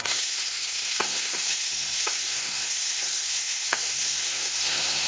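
Diced onions sizzling as they land in hot oil in a stainless steel pot, a steady hiss that starts just after they go in. A few light knocks as they are scraped off a wooden cutting board with a wooden spoon.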